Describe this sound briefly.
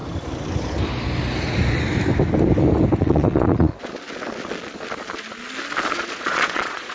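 Street traffic: cars passing one after another, each swelling and fading away, with a quieter lull between them and a few abrupt breaks in the sound.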